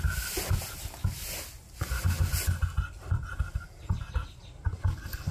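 Rustling and irregular low thumps in straw bedding as a newborn foal moves its legs.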